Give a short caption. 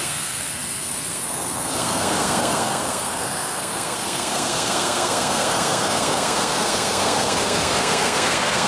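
Small ocean waves breaking and washing up a sandy beach.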